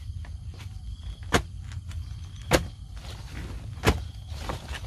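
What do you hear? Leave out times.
A digging tool striking into soil and roots to cut out a banana sucker.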